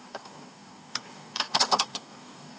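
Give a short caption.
Computer keyboard typing: a few short, quiet bursts of key clicks separated by pauses.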